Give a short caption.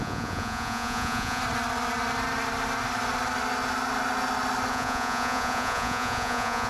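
MJX Bugs 3 quadcopter's brushless motors and propellers whining, picked up by the camera slung beneath it, over a rushing noise. The several tones drift up and down in pitch as it flies and climbs.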